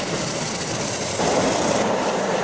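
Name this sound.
steam train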